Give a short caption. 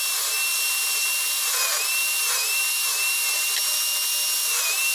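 Electric miter saw running with a steady high whine as it crosscuts small plywood pieces.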